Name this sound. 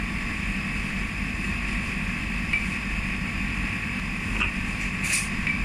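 metal hardware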